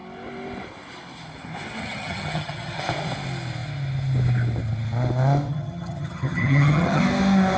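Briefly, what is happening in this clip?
Historic rally car's engine approaching hard and growing louder.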